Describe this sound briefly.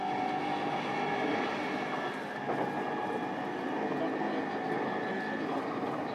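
Onboard running sound of an E233 series electric train's motor car: steady VVVF inverter and traction-motor tones over wheel-on-rail rumble as the train approaches a station stop.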